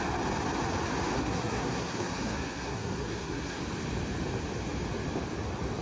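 Sea surf breaking and foam washing up a sandy beach: a steady rush of noise with a deep rumble underneath, from rough surf ahead of a storm.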